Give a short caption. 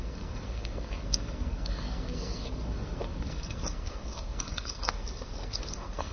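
Close-miked chewing of noodles and seafood.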